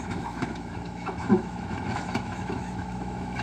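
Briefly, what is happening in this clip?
Backhoe loader's diesel engine running steadily as the machine pushes soil and cut brush with its front bucket, with a few short knocks along the way.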